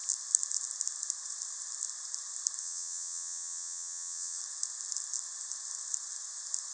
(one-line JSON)
{"title": "Vyžuonos, Lithuania, listening VLF", "date": "2020-03-15 16:20:00", "description": "Very Low Frequency or Atmospheric Radio receiving", "latitude": "55.60", "longitude": "25.49", "altitude": "100", "timezone": "Europe/Vilnius"}